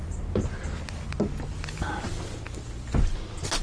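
Footsteps climbing into a motorhome over its step and onto the floor: a few separate, irregular knocks over a faint low hum.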